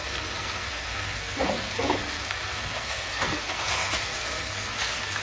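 Beef and peppers sizzling softly in a pot on the stove, an even frying hiss with a low steady hum beneath. A few faint short knocks and rustles of handling come through, the last about four seconds in.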